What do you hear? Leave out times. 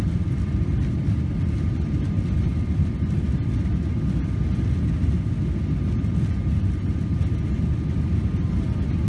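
Jet airliner cabin noise in flight: a deep, steady rumble of the engines and rushing air.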